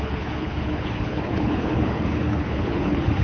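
Steady low rumble of road vehicles passing, with a faint drone in the middle.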